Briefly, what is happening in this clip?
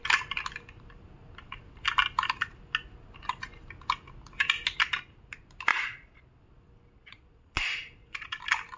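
Small plastic toy vehicles clicking and clattering as they are handled and knocked against each other and a plastic basket. The rapid clicks come in irregular clusters with short pauses between.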